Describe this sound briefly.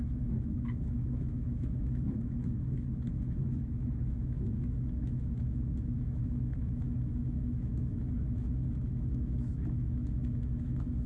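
A boat's engine running under way.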